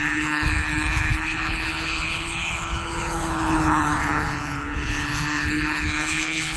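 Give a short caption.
Radio-controlled model airplane's motor and propeller droning in flight, a buzzing note with many overtones whose pitch dips and rises as the plane passes and turns. A low rumble with a few thumps runs beneath it.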